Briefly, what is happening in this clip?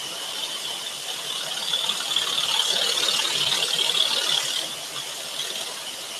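Scroll saw running, its blade cutting internal fretwork in a patterned panel.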